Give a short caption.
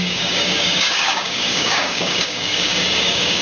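Steam locomotive 41313, an Ivatt Class 2 tank engine, running, heard from its footplate: the steady sound of the engine and its wheels on the rails.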